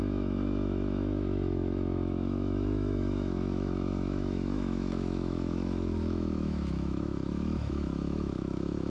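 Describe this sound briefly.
Yamaha WR250R's single-cylinder four-stroke engine running under way, its pitch rising and falling with the throttle.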